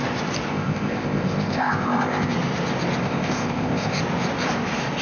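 A pen scratching on paper in short strokes as lines are drawn, the strokes coming more often in the second half, over a steady low room hum.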